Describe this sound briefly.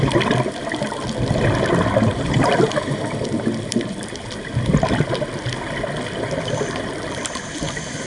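A scuba diver breathing through a regulator, heard underwater.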